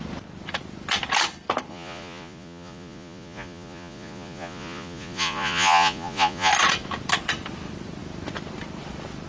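Sharp metallic clicks and clacks from a bolt-action rifle being handled: a few about a second in, then a denser run of louder clacks from about five and a half to seven and a half seconds in.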